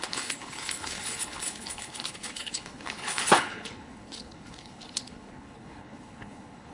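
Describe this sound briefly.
Metal board-game coins clinking against each other as they are tipped out of a plastic bag into a hand, with the bag crinkling.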